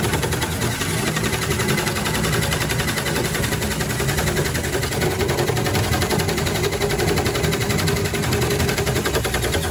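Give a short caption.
Small engine of a homemade boat motor running steadily with a rapid, machine-gun-like popping.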